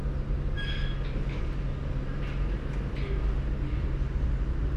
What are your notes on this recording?
Stereo Parabolic mic recording (Telinga into fostex FR2-LE). Binckhorst Mapping Project.